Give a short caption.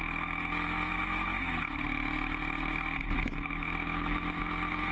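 Motorcycle engine running under way, its pitch slowly rising and shifting in steps as it changes gear.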